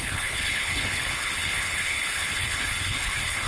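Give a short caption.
River water rushing steadily through shallow rapids, with a low fluctuating rumble.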